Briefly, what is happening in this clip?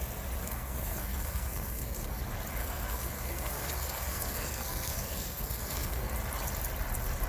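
Water trickling and dripping in a freshly watered plant pot, over a faint steady hiss with a few soft taps.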